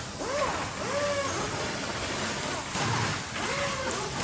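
Factory manufacturing ambience: machinery noise with several short squeals that rise and fall in pitch, and two louder bursts of hissing noise with a low thud, about three seconds in and near the end.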